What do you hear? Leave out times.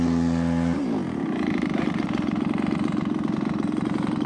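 DA-60 single-cylinder two-stroke gasoline engine of a large RC aerobatic plane, on its stock muffler, running at idle on the ground with its propeller turning.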